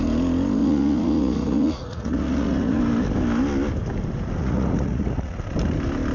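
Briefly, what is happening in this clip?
Beta enduro motorcycle's engine being ridden off-road, the throttle opened and closed again and again so the revs keep rising and falling, with a few short knocks along the way.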